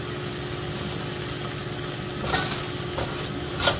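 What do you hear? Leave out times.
Steady low hum.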